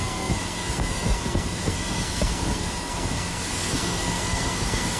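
A motorboat's engine running steadily at towing speed, with wind buffeting the microphone and the wake churning behind. A thin, steady high whine runs underneath.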